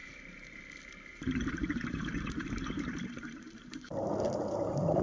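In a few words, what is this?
scuba bubbles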